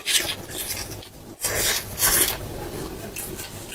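Close-miked chewing of pork, a few short wet mouth-noise bursts as the bites are worked.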